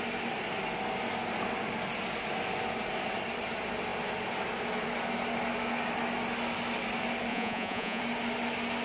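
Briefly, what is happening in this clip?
Industrial air-bubble fruit and vegetable washing machine running: a steady mechanical hiss and hum from its bubbling tank and drives.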